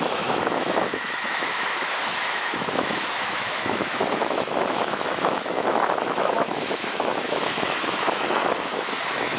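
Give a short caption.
Wind buffeting the microphone over the steady rush and splash of water along the hull of a small sailboat making way through choppy water. A faint high whistle comes and goes.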